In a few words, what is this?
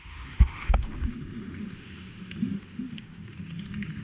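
scuba bubbles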